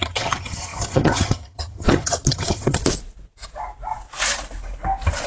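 Close rustling and bumping of a handheld camera being picked up and moved about, with two sharp knocks about a second and one and a half seconds in.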